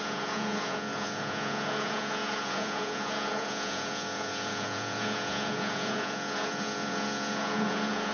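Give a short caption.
Steam pressure washer running steadily, its jet hissing as it sprays a motorcycle's frame and engine, with the machine's steady hum beneath.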